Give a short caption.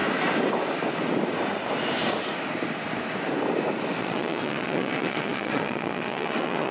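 Boeing 737-800's twin CFM56 jet engines running at low thrust as the airliner taxis and lines up on the runway: a steady rushing jet noise.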